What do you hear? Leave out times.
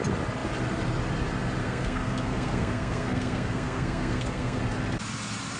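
John Deere 4640 tractor's diesel engine running steadily with a low hum.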